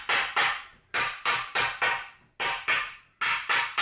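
Hammer tapping on the sheet-metal shroud of a Predator 212cc engine, bending it in a little for clearance: a run of quick, sharp metallic taps, about three a second, in short groups of three or four with brief pauses between.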